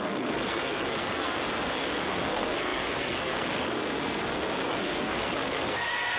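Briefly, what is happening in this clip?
Loud, steady wind rush buffeting the microphone of a car driving fast down a hill with its windows open, mixed with road and engine noise.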